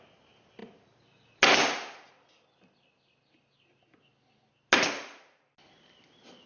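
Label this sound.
stapler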